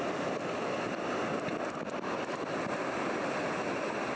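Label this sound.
waterfall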